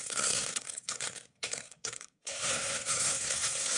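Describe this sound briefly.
Hands sifting and scooping through a heap of loose buttons in a wooden bowl: a dense, continuous clatter of buttons clicking against each other and dropping back into the pile.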